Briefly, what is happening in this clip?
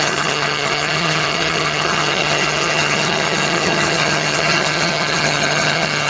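A multi-axis CNC router's spindle runs at steady speed, a constant hum with a hiss, as its long bit carves an EPS foam block.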